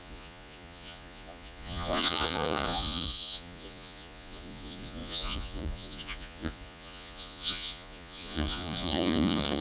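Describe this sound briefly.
Underwater diver's breathing regulator heard through the camera housing.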